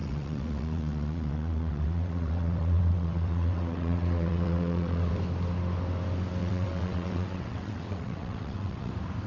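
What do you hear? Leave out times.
Distant Airbus A321neo airliner with CFM LEAP-1A engines flying over.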